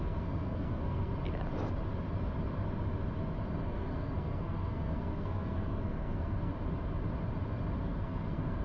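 Steady jet noise of a Cessna Citation CJ3+ climbing out just after takeoff: its twin turbofans at climb power and air rushing over the airframe, an even roar with a faint steady hum.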